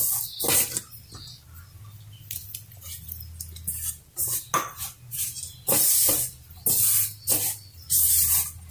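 Fingers rubbing and squeezing ragi (finger millet) flour in a stainless steel bowl as water is worked in a little at a time: faint, irregular rustling strokes with a few light clicks against the bowl.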